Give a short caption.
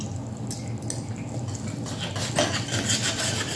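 Knife and fork cutting chicken on a plate.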